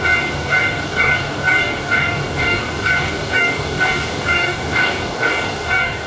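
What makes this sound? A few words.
level crossing bell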